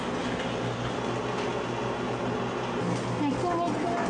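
Sliced vegetables frying in a pan on a kitchen stove: a steady sizzling hiss over a low hum. A short voice sound comes near the end.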